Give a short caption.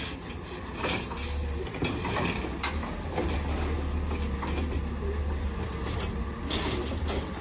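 Automated side-loader garbage truck, a Heil Rapid Rail on a CCC chassis, running and driving along the street between pickups.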